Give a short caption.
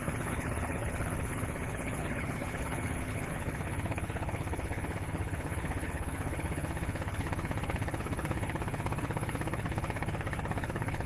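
Helicopter engines and rotor running steadily, heard from inside the cabin.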